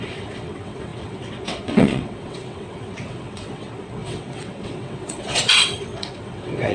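A few clinks and knocks of metal kitchenware being handled, the sharpest and loudest a ringing clink about five and a half seconds in, over a faint steady hum.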